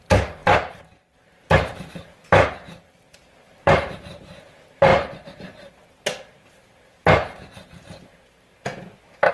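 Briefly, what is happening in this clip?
Hatchet chopping raw bone-in chicken on a wooden butcher block.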